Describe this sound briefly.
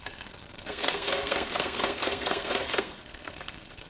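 Rapid clicking of keys on a desktop printing calculator.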